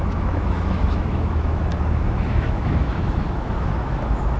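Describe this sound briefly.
Steady low outdoor rumble, with a few faint high ticks.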